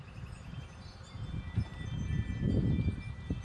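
Wind buffeting the microphone outdoors: an uneven low rumble that gusts up to its loudest about two and a half seconds in, then eases. Quick high chirps early on and thin high tones later sound above it.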